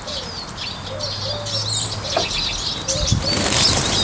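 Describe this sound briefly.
Small flock of Eurasian siskins twittering continuously at a bird feeder, with wingbeats as birds fly in and out.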